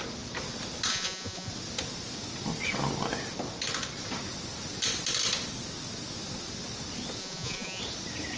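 A few light clicks and taps in three scattered groups as a serpentine belt is worked by hand over the engine's pulleys.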